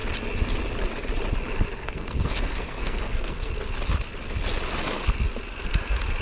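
Mountain bike riding fast down a rough downhill trail: wind rumbling on the microphone, with frequent clicks and knocks of the bike rattling over the ground.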